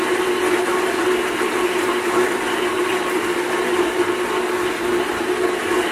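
Blendtec blender motor running steadily at speed, puréeing pear, kiwi, onion and garlic in apple juice, with a constant hum over the whir; it winds down and stops near the end.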